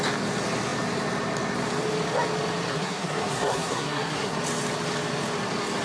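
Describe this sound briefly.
A motor running steadily, a hum with one held tone over an even background noise.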